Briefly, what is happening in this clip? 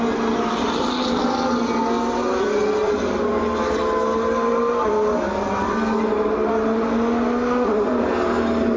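A pack of Formula 1 cars' turbocharged V6 engines running at reduced pace behind the safety car on a wet track, many engine notes overlapping and sliding up and down in pitch as the cars pass.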